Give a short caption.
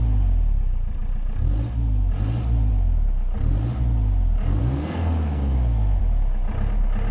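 Turbocharged jeep engine with a small muffler, stationary and revved over and over with the throttle.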